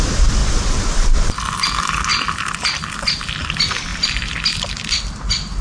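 A low rumbling noise for about two seconds, then a small black-and-white woodpecker calling, a short high 'bip' repeated about three times a second, over a faint trickle of hot tea being poured from a pot into a cup.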